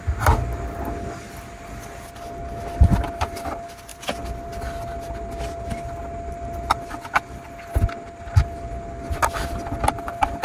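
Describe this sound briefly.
Plastic Lego pieces clicking and rattling as they are handled and snapped together: irregular sharp clicks, some louder than others.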